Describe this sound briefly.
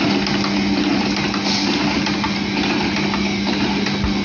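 Filigree profile forming machine running: a steady motor hum under rapid, regular mechanical clicking from its forming tools.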